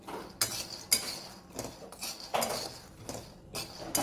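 Metal spatula stirring raw peanuts as they dry-roast in a metal kadhai: uneven scrapes and clinks of the spatula on the pan, with peanuts rattling, about two strokes a second.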